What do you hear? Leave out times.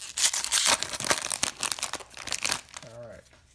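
A foil trading-card pack wrapper being torn open and crinkled by hand.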